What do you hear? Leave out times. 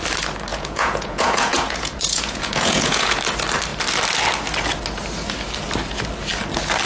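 Plastic packaging and disposable plastic gloves crinkling and rustling as they are handled, with scattered short clicks and taps on the counter.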